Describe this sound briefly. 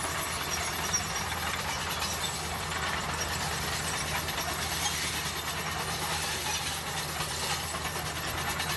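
Heavy diesel bulldozer engine running steadily under work.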